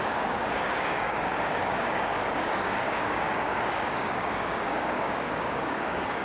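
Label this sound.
traffic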